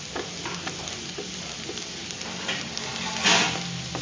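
Sliced onions sizzling in hot oil in a frying pan, stirred with a wooden spatula that taps and scrapes against the pan, as they fry toward golden brown. Two louder scrapes come in the second half.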